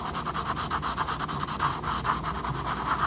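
Graphite pencil scratching on drawing paper in quick, short back-and-forth shading strokes, in a fast, even rhythm of many strokes a second.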